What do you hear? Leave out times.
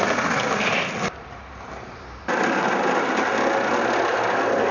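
Skateboard wheels rolling over tarmac and brick paving, a steady gritty rumble that breaks off and changes abruptly several times.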